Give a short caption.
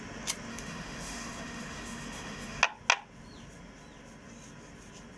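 Wooden rolling pin rolling a disc of samosa dough on a wooden board, a soft steady rubbing with a few light wood-on-wood knocks.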